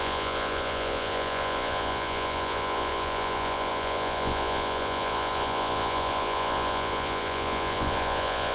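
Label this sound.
hair dryer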